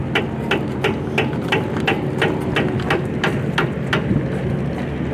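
Hammer blows on car-body metal, about three sharp knocks a second, roughly a dozen in all, stopping a little past the middle. Under them runs the steady hum of an idling engine.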